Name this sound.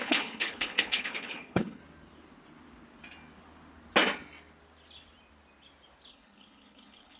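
ratchet wrench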